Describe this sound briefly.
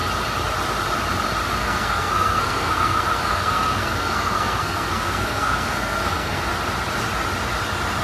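Honolulu Skyline metro train running at steady speed, heard from inside the car: a low rumble of wheels on the track with a steady whine held throughout.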